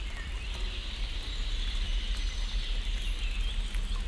(binaural) standing on a short, rickety pier extending into the pond. thick raindrops splash on the water surface. every once in a while a raindrop hits an information post on the right.